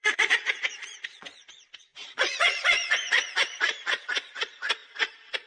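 A person laughing in a long run of short 'ha' pulses, about four a second, fading toward the end.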